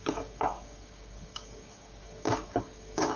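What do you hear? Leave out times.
Table knife cutting slime on a hard tabletop: irregular sharp clicks and taps of the blade striking the table.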